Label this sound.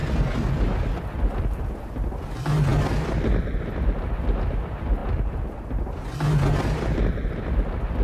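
ambient instrument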